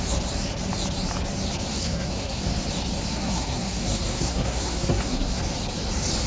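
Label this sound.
writing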